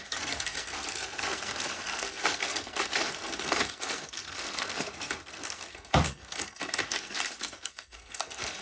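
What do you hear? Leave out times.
Clear plastic accessory bags crinkling and rustling as they are handled and opened, with many small clicks and rattles of the Wi-Fi antenna parts inside them.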